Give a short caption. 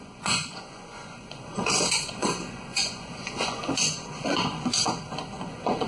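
Metal clicks and clanks of large locking pliers (vise grips) being clamped and worked on a seized brake line fitting.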